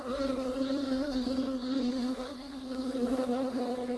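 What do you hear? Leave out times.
A colony of honeybees buzzing inside a hollow tree-trunk nest: a dense, steady hum whose pitch wavers as many wings beat at once.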